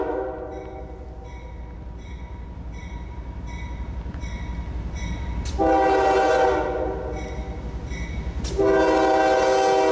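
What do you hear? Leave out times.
A CSX diesel freight locomotive sounds its multi-chime air horn in three blasts, long, short, long, with a bell ringing steadily between them.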